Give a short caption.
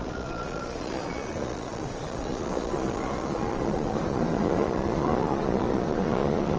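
R68A subway train pulling out of the station and running past on the platform track.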